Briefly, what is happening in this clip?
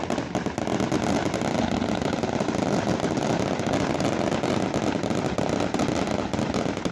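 A dense fireworks barrage: many ground-launched aerial fireworks fire and burst in rapid, overlapping succession.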